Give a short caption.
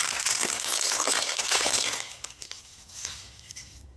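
Plastic and foil sweet wrappers crinkling and being torn open by hand.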